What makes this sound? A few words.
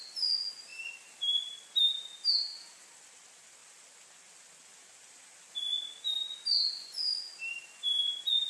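seedeater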